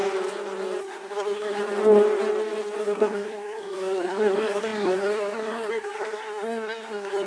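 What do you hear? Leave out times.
Bees buzzing in flight.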